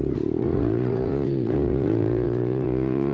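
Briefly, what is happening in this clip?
Pitster Pro 110 pit bike's single-cylinder four-stroke engine ridden hard, its note climbing and dropping again and again as the throttle is worked. Short rattling knocks from the ride come through over it.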